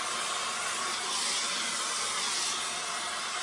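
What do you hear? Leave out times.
Gas torch flame hissing steadily as it heats a seized long bolt in its sleeve at the bottom of an outboard's cylinder block.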